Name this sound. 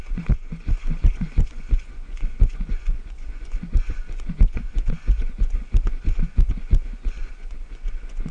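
running footsteps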